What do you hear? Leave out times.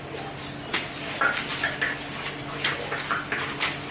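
Irregular light clicks and taps on a tile floor as a feather lure toy is dragged and flicked over the tiles and a puppy scampers after it. A faint steady hum lies underneath.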